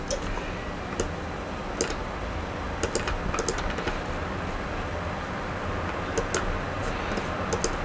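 Computer mouse clicking at irregular intervals, some clicks coming in quick pairs like double-clicks, over a faint steady room hiss.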